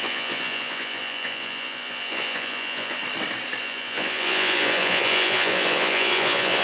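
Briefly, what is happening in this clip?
Electrolux electric hand mixer running steadily, its beaters whipping cream until it thickens into stiff peaks.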